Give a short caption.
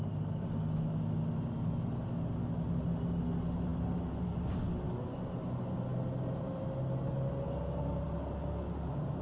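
MAN NG 313 articulated bus (Lion's City G) under way, heard inside the passenger cabin: its six-cylinder diesel engine drones steadily, and a whine from the ZF gearbox rises and falls as the bus speeds up and slows, with a few faint rattles.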